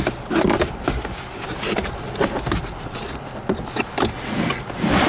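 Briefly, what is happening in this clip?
Hard plastic parts of a Seat Ibiza 6J's heater blower and its housing knocking, clicking and scraping at irregular intervals as the blower unit is handled and fitted back into place under the dashboard.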